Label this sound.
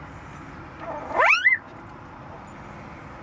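puppy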